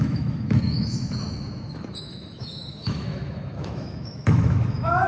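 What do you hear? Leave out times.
Basketball bouncing on a sports hall floor during a game, each bounce ringing in the large hall, with short high squeaks of sneakers on the court.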